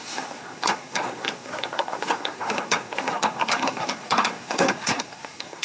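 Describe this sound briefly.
Screwdriver turning Torx screws out of a desktop computer's metal hard-drive cage: a run of irregular small clicks and metallic ticks, with a few louder knocks and handling noises.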